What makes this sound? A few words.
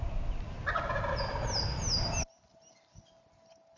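wild turkey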